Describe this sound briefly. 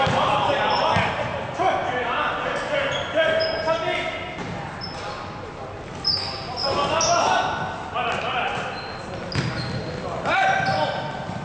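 Indoor basketball game echoing in a large hall: a basketball bouncing on the wooden court, brief sneaker squeaks, and players calling out to each other.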